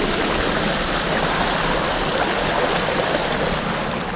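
Mountain bike tyres rolling through shallow floodwater on a paved street, churning up a steady splashing hiss of water that eases slightly near the end.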